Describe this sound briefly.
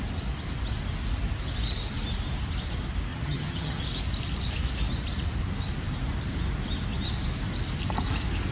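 Park nature ambience: crickets and other insects singing in a steady high trill, scattered bird chirps, and a constant low rumble underneath.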